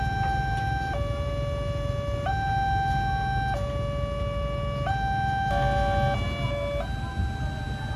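Railway level-crossing warning alarm sounding a steady two-tone, high then low, each tone held about a second and a quarter, signalling that a train is coming. About six seconds in, a second alarm out of step with the first sounds briefly over it, with motorcycle engines idling underneath.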